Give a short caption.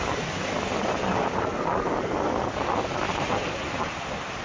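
Small sea waves breaking and washing up on a sandy beach, with wind on the microphone.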